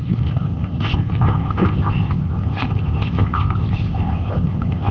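A fishing boat's motor runs with a steady low hum, with scattered short knocks and clicks as a gill net is hauled aboard by hand.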